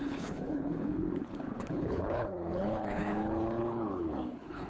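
Superbike engine running in first gear, revved up about two seconds in and held before dropping back near the end, as the bike tries to pull out of deep mud and water where it is stuck.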